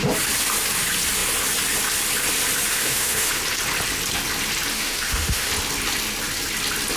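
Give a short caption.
Fish frying in hot oil.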